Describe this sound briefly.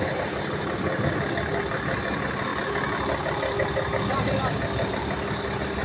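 Heavy diesel truck engine running steadily, powering the truck-mounted hydraulic crane through a lift.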